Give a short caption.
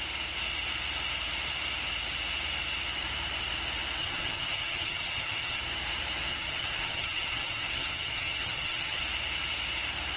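Aircraft in flight heard from on board: a steady, unchanging engine and propeller noise with a high whine running through it.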